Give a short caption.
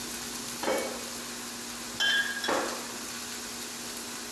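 Chicken breasts sizzling steadily in a closed contact grill (combination grill and panini press), under a low steady hum.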